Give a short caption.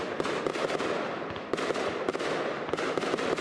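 Fireworks display: dense, rapid crackling with many sharp cracks.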